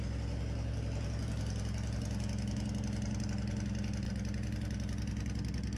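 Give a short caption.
2017 Honda Fury's V-twin idling steadily through Cobra aftermarket swept pipes, on a cold engine just after a cold start.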